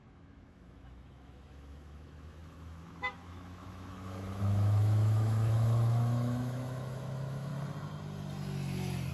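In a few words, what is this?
car engine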